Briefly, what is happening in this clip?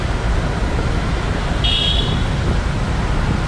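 Steady road and traffic noise on a rainy city street, heard while riding, with a low rumble underneath.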